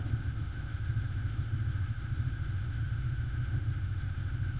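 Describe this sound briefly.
International Harvester 345 V8 idling steadily on its freshly rebuilt Holley four-barrel carburetor.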